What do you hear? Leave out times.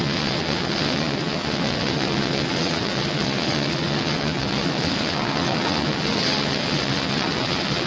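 Steady industrial roar of steel mill machinery on a billet cooling bed, an even noise with a low hum under it and no distinct clanks.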